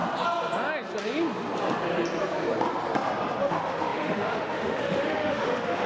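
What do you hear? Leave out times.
A handball rally: a series of sharp smacks as the rubber ball is struck by hand and rebounds off the wall and floor, over continual overlapping chatter of players and onlookers.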